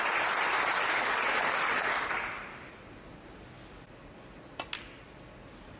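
Audience applause that dies away over the first three seconds, leaving a quiet hall. About five seconds in come two sharp clicks close together: a snooker cue tip striking the cue ball, then the cue ball hitting an object ball.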